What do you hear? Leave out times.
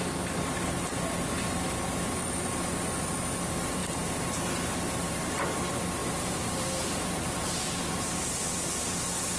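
Royal Master Generation 3X centerless guidewire grinder running.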